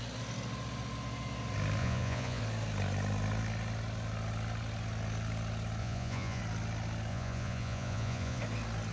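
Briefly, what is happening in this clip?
Three-cylinder diesel tractor engines of a John Deere 5050 E and a New Holland 3630 working hard under load while towing out of deep mud.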